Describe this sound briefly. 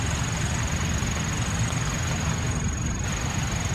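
Steady rain falling on the woods and grass, an even hiss and patter, with a thin steady high-pitched tone over it.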